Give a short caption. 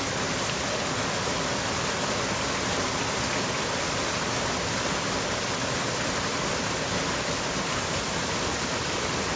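Small waterfall pouring over a rock ledge into a shallow stream pool, a steady rushing noise with no break.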